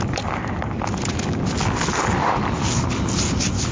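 Small gravel and sand scrapes and crunches, loudest about two seconds in, as a penny is recovered from a shallow hole in pea gravel. A handheld pinpointer's steady high beep cuts off just as it starts.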